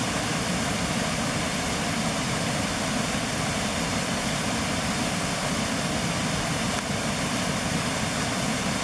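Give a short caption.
Fast-flowing river water rushing: a loud, steady, even noise with no breaks.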